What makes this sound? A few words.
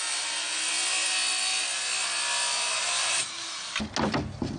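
circular saw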